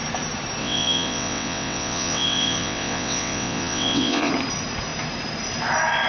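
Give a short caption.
Steel Engineer Neji-saurus PZ-58 screw pliers being handled.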